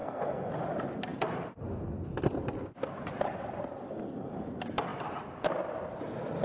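Skateboard wheels rolling on smooth concrete, with several sharp clacks of the board hitting the ground and a brief lull about one and a half seconds in.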